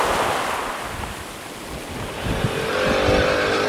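A rushing noise fades over the first two seconds. Then, about two and a half seconds in, a quad bike's small engine comes in and runs at a steady pitch.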